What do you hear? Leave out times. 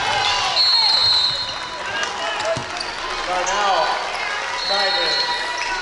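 On-court sound of a basketball game in a large gym: the ball bouncing on the hardwood, sneakers squeaking and players calling out.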